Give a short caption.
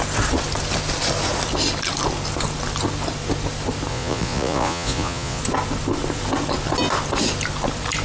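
Close-up eating sounds of a person biting and chewing a spicy Thai seafood salad with raw greens: wet, crunchy mouth clicks.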